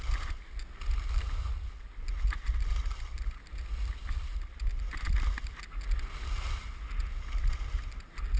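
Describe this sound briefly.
Skis sliding and scraping over packed snow at speed.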